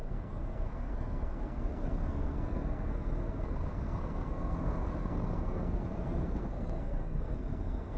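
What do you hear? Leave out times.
A BMW sport motorcycle's engine running at steady cruising speed, under heavy wind rush on the rider's microphone.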